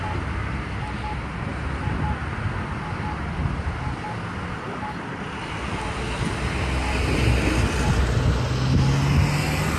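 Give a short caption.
Road traffic at a signalized intersection.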